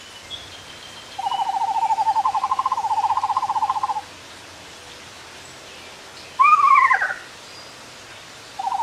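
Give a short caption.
Male eastern screech owl giving its mating call.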